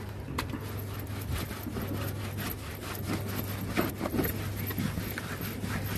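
Microfibre cloth scrubbing a car's roof lining in quick, irregular back-and-forth strokes, a scratchy rubbing sound, with a steady low hum underneath.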